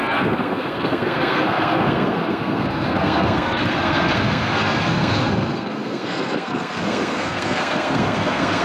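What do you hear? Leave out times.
Boeing 737 MAX 8's CFM LEAP-1B turbofan engines on landing approach as the jet passes low overhead: loud, steady engine noise.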